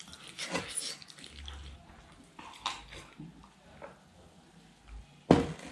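Close-up mouth sounds of eating and drinking: scattered smacks and slurps and a sip of water from a glass, with one louder knock near the end.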